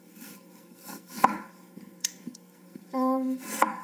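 Knife slicing through an apple and knocking on a wooden cutting board, a few sharp knocks with the loudest about one and a half seconds in. A person gives a short hum a little after three seconds in.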